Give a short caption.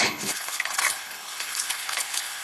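Printed card stock being folded and creased by hand: irregular crackles, rubs and sharp snaps of the card.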